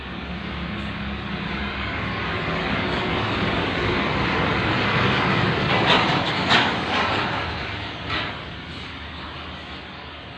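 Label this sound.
vehicle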